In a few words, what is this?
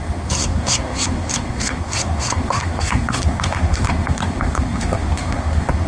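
cane scraping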